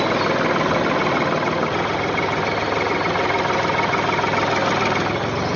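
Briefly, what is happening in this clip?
Diesel tractor engine running steadily with a fast, even knocking beat. A few brief high chirps sound over it.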